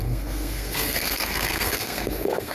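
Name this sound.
rustling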